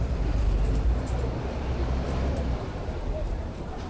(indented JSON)
{
  "title": "London, UK - Outside Dalston Kingsland station, 18 June 2016",
  "date": "2016-06-18 15:15:00",
  "latitude": "51.55",
  "longitude": "-0.08",
  "altitude": "22",
  "timezone": "Europe/London"
}